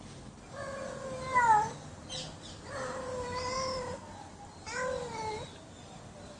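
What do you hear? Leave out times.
Female domestic cat in heat making her mating call.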